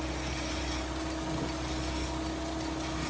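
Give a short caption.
Motor-driven wood lathe running with a steady hum while a hand-held chisel cuts into a spinning wooden cot leg, giving uneven scraping as shavings come off.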